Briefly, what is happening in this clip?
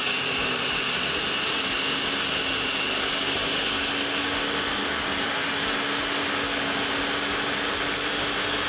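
Mitochiba electric food chopper running steadily under load as its blades grind galangal, turmeric, shallots and garlic with a little oil into a fine paste.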